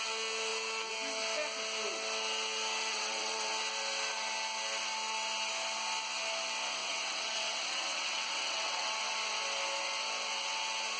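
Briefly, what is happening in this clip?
Plunge router running in a router jig, cutting a shallow concave flute along a wooden baluster: a steady, loud whine of several tones that wavers briefly in pitch now and then as the bit works through the wood.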